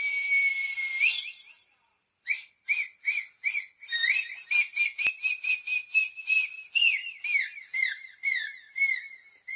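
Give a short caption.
Recorded high-pitched dog whines and squeals played through a JBL Flip 4 portable Bluetooth speaker. It opens with a held whine.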